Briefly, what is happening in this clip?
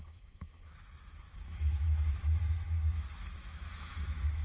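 Snowboard sliding and scraping over snow, with wind rumbling on the microphone of a pole-held camera.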